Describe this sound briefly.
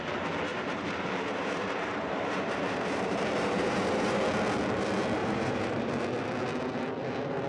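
Military fighter jet making a display pass overhead.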